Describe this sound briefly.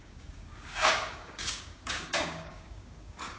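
Steel putty knife scraping filler compound across a painted wall in a series of short strokes.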